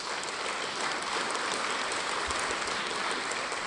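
Concert audience applauding steadily, a dense even patter of many hands clapping.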